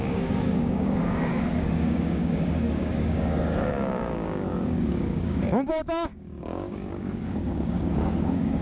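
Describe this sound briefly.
Triumph Tiger motorcycle engine running under way in the gears, heard from the rider's seat, with wind rushing over the microphone.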